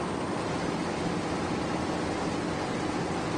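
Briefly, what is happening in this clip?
Multi-head high-speed industrial embroidery machine running, many needle heads stitching at once in a loud, fast, steady mechanical rattle.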